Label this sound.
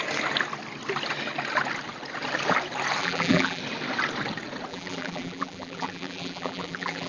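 waves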